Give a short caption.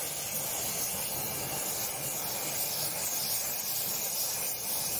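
Gas torch flame hissing steadily as it heats the cast-iron body of a clamped hand plane to soften it for straightening.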